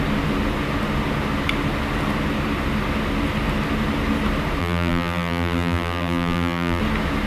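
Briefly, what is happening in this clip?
Steady hum and hiss of a running electric fan, with a few faint clicks as a plastic model truck is handled on a turntable.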